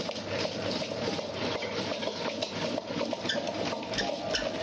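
Tabletop wet grinder running, its stone roller turning in the steel drum through thick urad dal batter: a steady motor hum with a grinding rumble. The batter is fully ground, thick enough to form a ball for medu vada. A few low thumps sound near the end.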